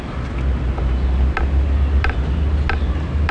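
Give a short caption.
A wooden stick tapping on hard ground.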